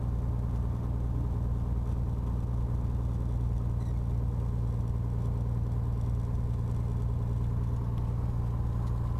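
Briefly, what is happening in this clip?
F1 EVO Rocket homebuilt aircraft's piston engine and propeller running steadily as the plane taxis, heard from inside the cockpit.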